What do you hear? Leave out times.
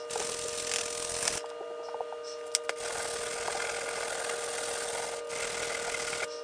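Steel hammer head rubbed back and forth on a sheet of sandpaper laid flat on a bench: a dry, scratchy rasp in long stretches, broken by short pauses and a few light clicks, over a steady background hum.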